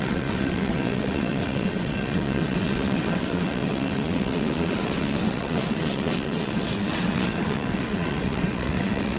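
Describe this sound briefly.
Diesel freight locomotive's air horn sounding a short blast.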